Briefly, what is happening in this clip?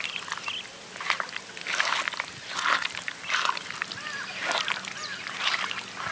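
Wet squelching and slapping of hands kneading raw chicken in a thick spice marinade in a clay pot, in quick irregular strokes.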